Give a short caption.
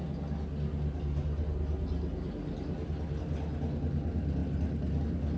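Chevrolet 327 small-block V8 running steadily on an engine dyno at a low speed during warm-up and carburetor tuning.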